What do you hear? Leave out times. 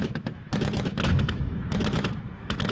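Tank machine guns firing in long, rapid strings of shots, with brief pauses between bursts.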